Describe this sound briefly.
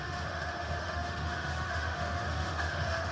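Yanmar YT490A tractor's diesel engine running steadily while it drives a rear-mounted rotary tiller through the soil.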